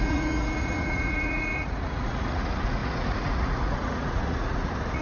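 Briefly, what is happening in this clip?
Busy bus-station street traffic: buses and cars running, with voices in the crowd.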